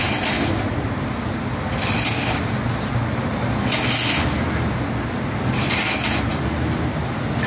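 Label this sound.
hoist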